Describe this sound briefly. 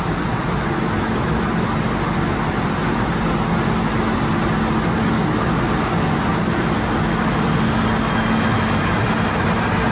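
MTR K-train electric multiple unit pulling out of an underground station.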